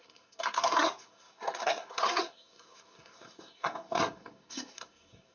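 Close handling noise: about four short bursts of scraping and knocking.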